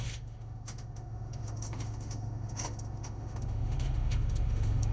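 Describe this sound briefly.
Steel tow chains clinking and rattling against the steel of a school bus's front bar and a tow truck's underlift as they are hooked up, over a truck engine idling steadily.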